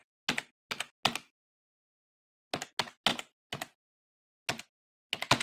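Computer keyboard keystrokes typed one at a time: about a dozen sharp clicks, in a run of four, another run of four, a single one, then a quick burst of several near the end.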